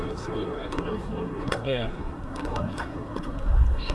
E Pikes Peak Ave, Colorado Springs, CO, USA - Memorial Skate Park
skater boys and girls
14 May 2018, 18:58